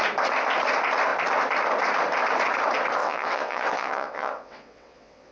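Audience applauding, many hands clapping at once, fading out about four seconds in.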